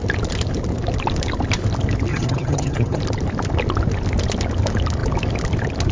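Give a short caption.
Steady running-water sound laid as the background of a subliminal audio track, with a low steady hum underneath.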